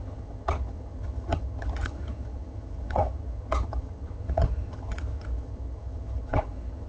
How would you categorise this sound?
Sound effects > Objects / House appliances